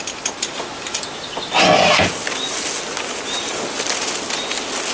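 Light clicking of plastic plumbing fittings being worked by hand, then one loud, short noisy sound about two seconds in, followed by a few brief, high bird chirps.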